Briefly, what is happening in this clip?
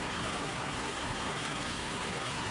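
Heavy rain falling steadily, with many individual drops ticking close to the microphone.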